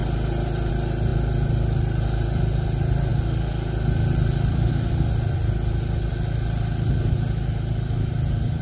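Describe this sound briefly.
Small walk-behind two-stage snowblower engine running steadily under load as its auger throws heavy wet snow, growing fainter as the machine moves away.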